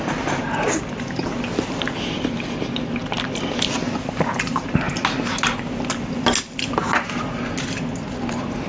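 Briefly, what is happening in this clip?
A person eating soft rice porridge close to the microphone: quiet chewing and mouth smacks, with many small clicks scattered throughout and a few sharper ones.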